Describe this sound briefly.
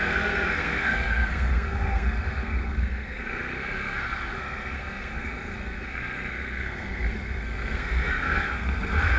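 Yamaha Grizzly ATV engine running under way.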